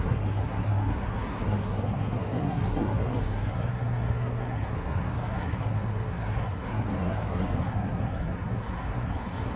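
Wind buffeting the microphone: a steady low rumble with a haze of noise above it.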